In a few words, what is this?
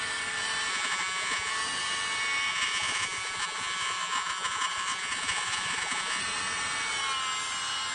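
circular saw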